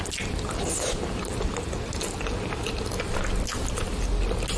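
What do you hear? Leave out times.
Close-miked eating of chicken biryani and curried boiled eggs by hand.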